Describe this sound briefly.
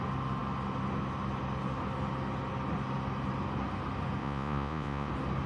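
E531 series electric train running at a steady speed, heard from inside a motor car: traction motor hum with several steady tones over wheel-on-rail rumble.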